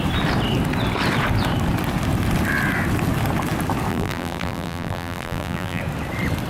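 Open charcoal and firewood fire crackling, with sharp pops near the start and about half a second in, while birds call a few times, one call clearest about two and a half seconds in.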